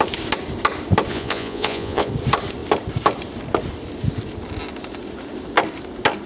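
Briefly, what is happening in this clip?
A small hatchet used as a hammer, knocking on the wooden poles and posts of a pole fence.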